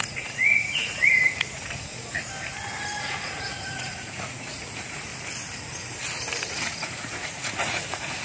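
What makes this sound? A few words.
bird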